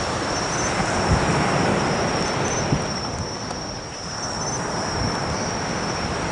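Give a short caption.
Insects trilling in one steady high-pitched band over a steady rushing noise.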